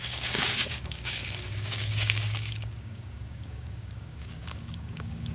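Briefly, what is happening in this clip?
Someone eating a burrito: chewing.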